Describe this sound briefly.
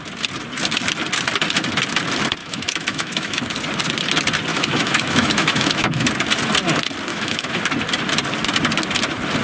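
Heavy rain pelting the windshield and roof of a moving car, heard from inside the cabin as a dense patter of ticking drops over the tyre and road rumble.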